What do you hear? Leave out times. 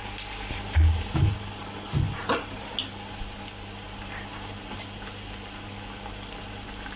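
Onion bhaji batter deep-frying in hot oil in a kadai.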